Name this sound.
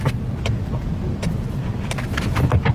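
crepe pan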